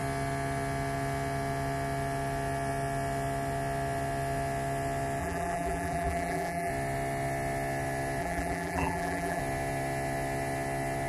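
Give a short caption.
Electric vacuum pump for a power brake booster running steadily, a hum with many overtones, pumping the system up to its set vacuum of about 25 inches of mercury.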